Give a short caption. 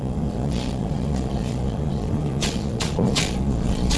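Hand mixing orange zest into flour in a large stainless steel bowl, the fingers knocking against the metal now and then.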